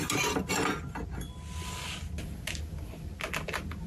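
Porcelain cups and saucers clinking as they are handled on a glass shelf: a few sharp clinks in the first second, then lighter taps near the end.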